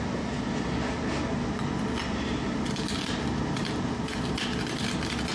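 Reamer on the nose of a pair of lineman's pliers scraping and clicking inside the cut end of a steel EMT conduit, deburring it. The short metallic scrapes come in quick irregular strokes, more often in the second half.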